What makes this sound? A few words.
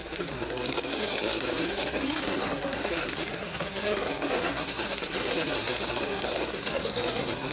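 motorcycle engine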